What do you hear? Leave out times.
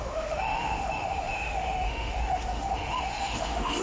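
Electric motor and gear drivetrain of an MST CMX RC crawler whining as it crawls over dirt and rock. The pitch wavers with the throttle, and there are several sharp knocks along the way.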